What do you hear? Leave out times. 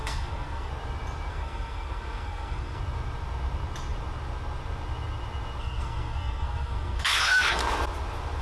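A steady deep rumble.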